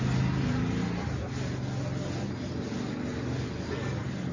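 A chalkboard being wiped clean with a duster, in repeated rubbing strokes across the board.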